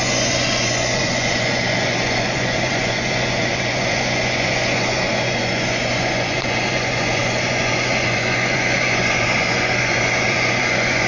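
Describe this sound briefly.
Hand-held gas torch burning with a steady hiss as its flame heats a copper pipe joint for soldering, over a steady low hum, with a few light clicks and taps on the metal.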